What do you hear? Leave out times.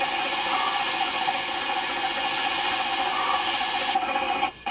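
Small electric motor and gear train of a motorised toy train engine whirring steadily.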